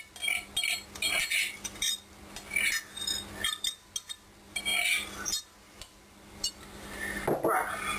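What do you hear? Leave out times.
A metal spoon clinking and scraping against a glass mixing bowl, with the plastic measuring jug knocked against the bowl's rim, as grated cheese is tipped into milk and stirred.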